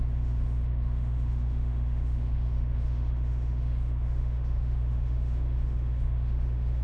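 Steady low electrical hum with an even hiss on a telephone conference-call line, unchanging throughout.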